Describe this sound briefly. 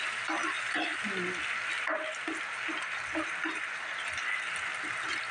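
Sardines in tomato sauce with chopped pechay stems sizzling in a nonstick pan while a spoon stirs them, with a series of short scrapes and taps of the spoon against the pan.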